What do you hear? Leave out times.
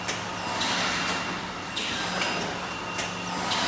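HM HSP-6 filter-welding K-cup capsule filling and sealing machine running through its cycle.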